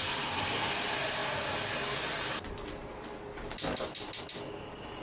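Water running steadily from a kitchen tap, stopping partway through. Then a gas stove's spark igniter clicks rapidly about five times as a burner is lit under a pot.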